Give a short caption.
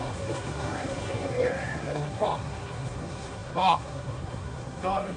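Street ambience: a steady low rumble of vehicle traffic.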